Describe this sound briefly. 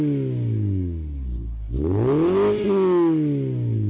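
Mazda 6's 2.5-litre Skyactiv four-cylinder, cold, breathing through a CorkSport axle-back exhaust with quad tips.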